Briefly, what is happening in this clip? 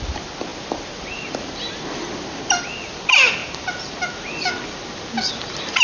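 Magellanic woodpecker giving loud, harsh calls that drop in pitch.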